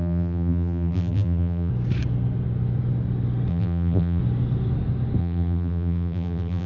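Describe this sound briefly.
Steady low engine drone with a constant hum and rumble.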